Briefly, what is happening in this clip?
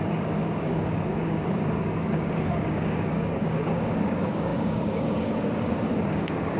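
JCB backhoe loader's diesel engine running steadily under load while the backhoe arm digs soil.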